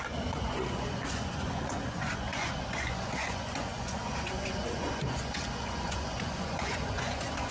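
Irregular sharp clicks and light clatter, about one or two a second, from cast lead battery grids being handled and stacked, over a low steady workshop rumble.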